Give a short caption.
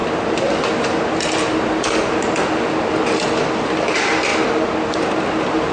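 Hard plastic inspection-camera housings and parts being handled and set down on a workbench.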